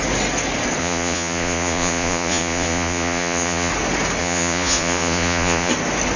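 Vegetable washing line's wire-mesh conveyors running: a steady machine noise with a faint high whine and scattered light clicks.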